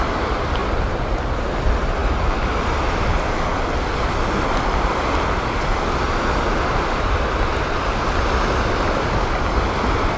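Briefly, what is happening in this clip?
Gulf of Mexico waves washing onto a sandy beach, a steady rush of surf that gently swells and eases, with wind rumbling on the microphone.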